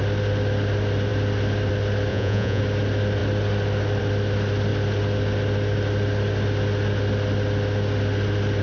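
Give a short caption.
Claas Arion 530 tractor with its Krone EasyCut F 320 front disc mower running steadily while cutting grass.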